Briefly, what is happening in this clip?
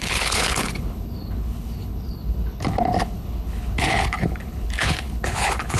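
Handling noises of material being worked by hand.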